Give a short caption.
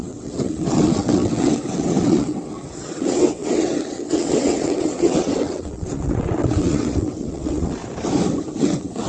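Snowboard sliding over snow.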